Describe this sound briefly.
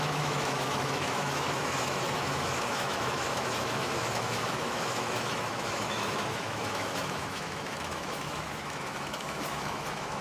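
Industrial paper-converting machine running steadily at production speed.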